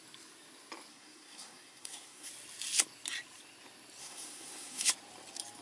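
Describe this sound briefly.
Large kitchen knife slicing through a red onion and knocking onto a wooden stump chopping block.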